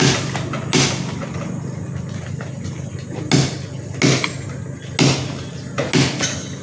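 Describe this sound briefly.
Machete blade chopping into a santol tree branch.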